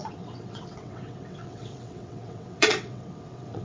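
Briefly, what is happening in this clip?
Crockery and cutlery handled at a kitchen counter while making coffee.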